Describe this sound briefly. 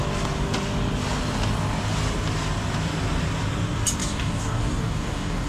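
Steady low workshop rumble with scattered sharp clicks as rubber inner tube is handled and cut.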